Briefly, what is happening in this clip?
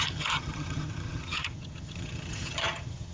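A handful of small clicks and scrapes, irregularly spaced, over a low steady hum.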